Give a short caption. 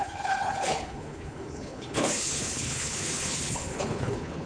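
Stockholm metro C15 train at a stop.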